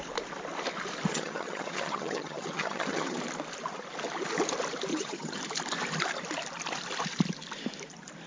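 Shallow creek water trickling and sloshing, with a few light knocks scattered through.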